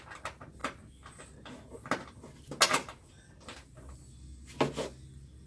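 Scattered clicks and knocks of bolts and the snorkel being handled while it is bolted to the pickup's body. There are two sharper knocks, one about three seconds in and one near five seconds. The bolts are too short for the snorkel's mounts.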